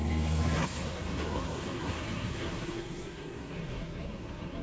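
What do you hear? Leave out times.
Heavy road traffic: truck engines rumbling steadily.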